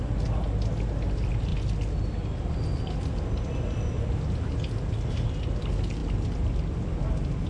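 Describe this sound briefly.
Water running from an outdoor tap over hands being rubbed and washed, splashing onto concrete, over a steady low background noise.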